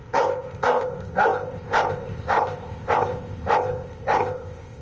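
Golden retriever barking about ten times in a steady run, roughly two barks a second, counting out the number on command.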